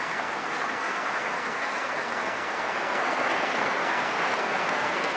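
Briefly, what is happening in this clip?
Large football stadium crowd applauding steadily, a sustained minute's applause.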